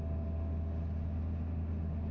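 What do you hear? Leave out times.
Inside a MAN 18.310 HOCL-NL compressed-natural-gas city bus with a Voith D864.4 automatic gearbox: the engine and drivetrain give a steady low drone.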